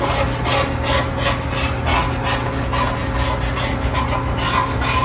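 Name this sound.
metal scraping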